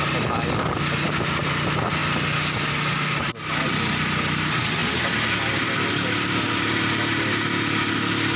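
Motorcycle engine of a Philippine tricycle running steadily as it carries passengers along the road. The sound drops out for an instant about three and a half seconds in, and soon after the engine note settles to a lower, steady pitch.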